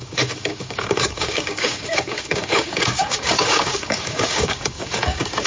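Hands working the plastic cabin air filter cover behind the glove box of a 2017 Toyota Camry: irregular plastic clicks, taps and scrapes, with sharper knocks about two and a half seconds in and near the end.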